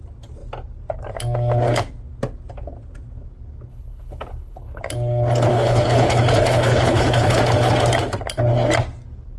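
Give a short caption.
Brother electric sewing machine stitching through paper in short runs.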